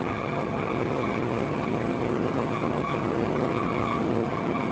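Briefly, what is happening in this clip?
Yokohama Municipal Subway 3000A-series train running at speed, heard from inside the car: a steady loud rumble of wheels on rail, with an occasional clickety-clack from the rail joints.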